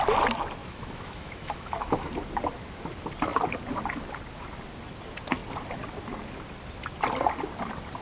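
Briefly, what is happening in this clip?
Canoe paddle strokes on calm water.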